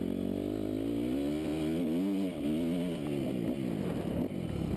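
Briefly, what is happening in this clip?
2008 Honda CRF250R's single-cylinder four-stroke engine revving up and falling back again and again as the rider works the throttle and gears around a dirt track.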